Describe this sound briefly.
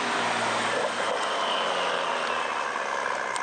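A car driving past at moderate speed.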